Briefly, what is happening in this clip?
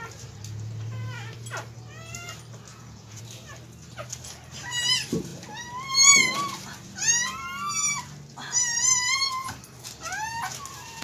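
Newborn puppies crying in high, wavering, meow-like squeals, several in a row.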